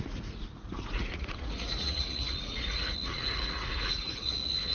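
Daiwa N'Zon spinning reel being cranked to reel in a hooked fish, its gears running with a ratcheting mechanical whir.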